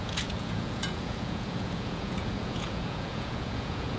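A man bites into and chews a piece of crispy breaded, deep-fried copperhead snake; the frying has softened its rib bones. A couple of faint crunches come about half a second and a second in, over a steady low background hum.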